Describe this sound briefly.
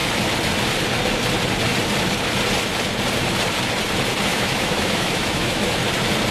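Heavy rain on a moving car, heard from inside: a steady, dense hiss of rain and wet-road tyre noise.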